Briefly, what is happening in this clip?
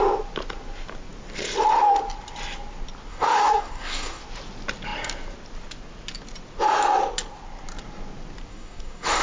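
Rock climber breathing hard while climbing.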